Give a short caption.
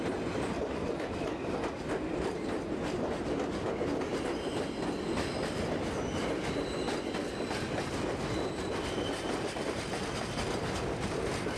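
R160 subway train pulling out and accelerating past.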